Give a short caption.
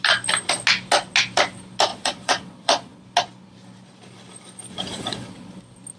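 Red plastic cups being handled and knocked together, a quick run of sharp plastic clicks.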